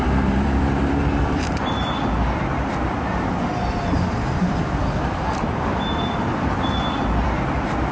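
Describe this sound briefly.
Street traffic: vehicle engines running and passing, loud and steady.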